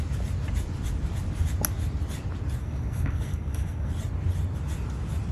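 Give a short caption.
Tying thread being wrapped by hand around a bucktail jig's collar to tie in hackle feathers: faint rubbing and soft ticks.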